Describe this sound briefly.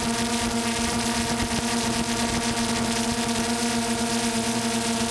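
DJI Phantom 2 quadcopter's motors and propellers running steadily, a constant whine heard from the GoPro mounted on the drone, with some wind rush.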